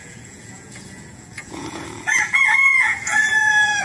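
A rooster crows once, a long call of about two seconds beginning about halfway through.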